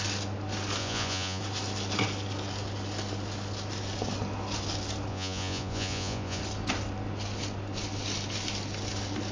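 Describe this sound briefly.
Plastic cling film crinkling and rustling as hands press and smooth it down over a salt-covered salmon fillet on a metal baking tray, with a steady low hum underneath.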